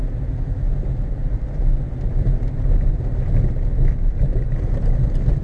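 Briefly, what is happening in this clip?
Fiat Tipo 1.9 TD's four-cylinder turbodiesel engine running steadily while driving, heard from inside the cabin, mixed with tyre and road rumble from a frozen dirt track.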